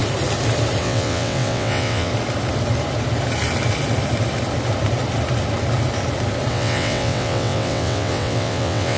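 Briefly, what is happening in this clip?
Pork chops, potatoes and olives sizzling in a hot cast-iron skillet, a steady frying hiss that swells now and then, with a few light clicks.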